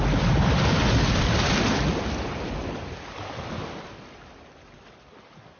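A single surf wave breaking and washing out: a rush of noise with a deep low rumble, loudest about half a second in, then slowly fading away.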